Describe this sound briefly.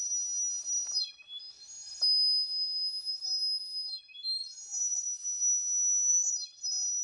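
A Lego piece blown into like a whistle, giving a high-pitched whistle of several tones at once.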